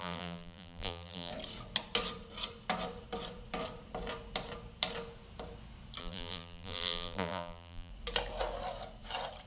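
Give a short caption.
Metal slotted spoon stirring chicken pieces in a pot of watery curry, scraping along the bottom and sides of the metal pot.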